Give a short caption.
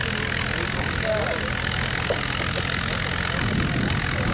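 Tractor engine idling steadily.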